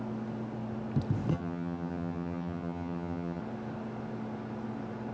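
Steady humming drone of a kitchen appliance's motor or fan, with two or three light knocks about a second in.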